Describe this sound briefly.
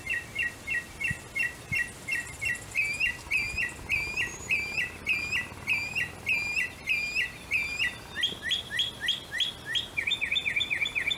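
Mockingbird singing a continuous string of varied phrases, each repeated several times before switching to the next.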